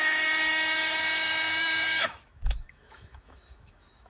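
Electric toy water blaster whining steadily for about two seconds as it charges, cutting off suddenly, then a dull thump as it fires a ball of water.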